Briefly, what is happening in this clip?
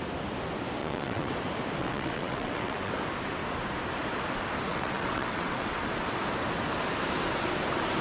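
Ocean surf washing around the feet in shallow water, a steady rush of breaking and receding waves.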